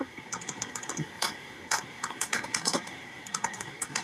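Typing on a computer keyboard: a quick, uneven run of faint keystrokes, a few struck harder than the rest.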